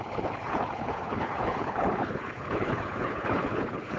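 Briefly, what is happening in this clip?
A steady rush of wind on the microphone mixed with road traffic noise, swelling and easing several times as vehicles pass.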